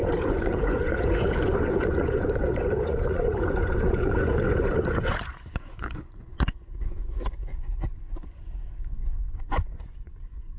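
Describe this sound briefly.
Underwater sound.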